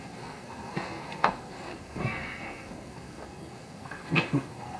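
Plastic stroller parts clicking and knocking as they are handled and pushed together, with a short rasp about halfway through.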